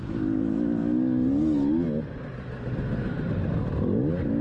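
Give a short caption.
Fuel-injected two-stroke single of a 2018 KTM 300 TPI dirt bike, heard from the rider's seat, revving up and dropping back again and again as the throttle is worked, about a dozen climbs in pitch with brief dips between.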